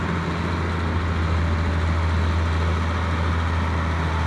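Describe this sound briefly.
1998 John Deere 9200 4WD tractor's diesel engine running, a steady deep drone.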